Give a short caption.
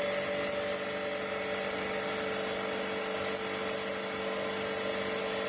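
A steady mechanical hum of a motor running, with a whining tone that slowly sinks a little in pitch.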